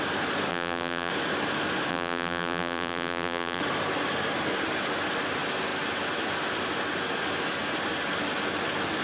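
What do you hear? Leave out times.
John Deere 5320 tractor's diesel engine running under load while the John Deere 270 disc mower's cutterbar spins and cuts standing grass: a loud, steady mechanical running sound with gear noise that does not change.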